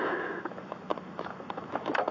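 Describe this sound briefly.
Hand tools working bolts under the rear of a car: light metallic clicks and scrapes.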